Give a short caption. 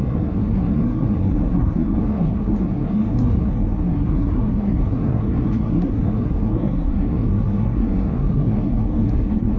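Airbus A330-300 cabin noise during descent on approach: the steady low rumble of airflow and the turbofan engines heard from a window seat over the wing, with a faint steady whine above it.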